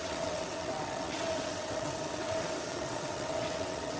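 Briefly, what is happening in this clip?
A steady mechanical hum and hiss with a constant mid-pitched whine that does not change, and a few faint irregular knocks.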